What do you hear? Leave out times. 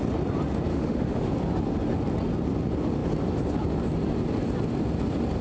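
Airbus A320 climbing after take-off, heard inside the passenger cabin: a steady, low engine and airflow noise.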